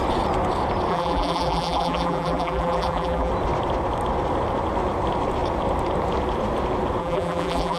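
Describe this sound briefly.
Bicycle tyres rolling steadily over a rough tarmac path, a continuous even rumble and hum.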